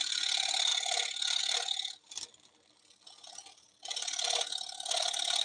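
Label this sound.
scroll saw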